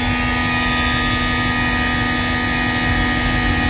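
Add-A-Motor electric coop door opener running steadily with an even, constant-pitched whine as it lifts the chicken coop door open.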